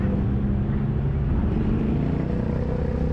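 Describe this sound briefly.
Busy city street traffic heard from a moving bicycle: small engines of motorbikes, a tuk-tuk and a motorcycle tricycle run nearby over a steady low rumble of road noise.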